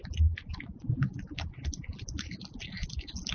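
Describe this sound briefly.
A kitten chewing and biting a strip of raw beef held on chopsticks, close to the microphone: a rapid, irregular run of clicks and smacks.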